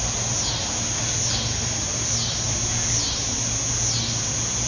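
Insects calling: a steady high buzz that swoops down and back up about once a second. Under it runs a low steady hum.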